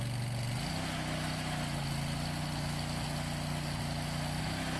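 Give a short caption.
A mini skid steer's Kohler Command Pro 27 hp V-twin gas engine starting on its electric starter after a brief high beep.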